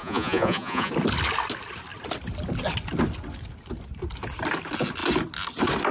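Irregular sharp knocks and thuds on a wooden outrigger boat as a freshly landed yellowfin tuna is subdued, the loudest about two seconds in and a cluster near the end, over wind and sea noise.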